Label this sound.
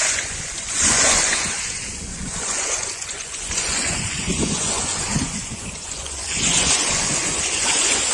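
waves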